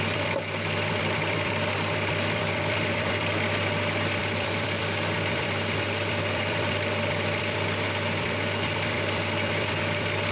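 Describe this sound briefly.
Electric motor of a small lathe running with a steady hum as it spins a bird-cherry (черёмуха) bowl. Sandpaper pressed against the turning wood gives a rubbing hiss.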